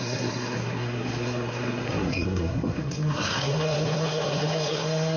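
Maxxfan Deluxe roof vent fan's electric motor running, a steady whine that comes in about three and a half seconds in, rising slightly as it gets up to speed, after a low steady hum.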